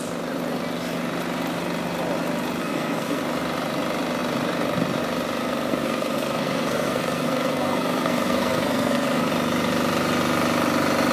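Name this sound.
engine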